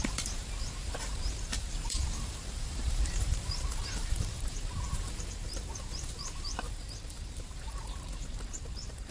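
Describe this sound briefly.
Outdoor countryside ambience: a steady low rumble with faint bird calls and scattered sharp clicks and taps.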